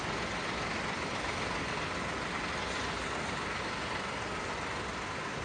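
Steady road-traffic noise, an even rushing hum with no distinct events, easing slightly near the end.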